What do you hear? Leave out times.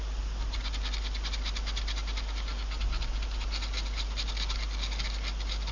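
A brush scrubbing flux residue off a computer motherboard: a faint, fast, scratchy clicking of bristles on the board.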